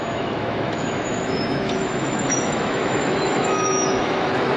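Prevost charter bus pulling up to the curb, its diesel engine running and growing louder as it draws alongside, with a few faint high-pitched brake squeals.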